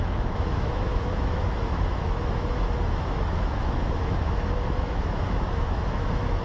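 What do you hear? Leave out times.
Light aircraft's piston engine and propeller running steadily in flight, picked up by a camera mounted under the wing, with a constant heavy rush of wind noise over the microphone.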